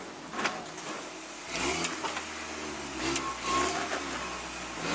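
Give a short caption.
Off-road pickup truck's engine working in repeated rising and falling revs as it crawls over a rock ledge, with a few sharp knocks and scrapes of the truck against the rock.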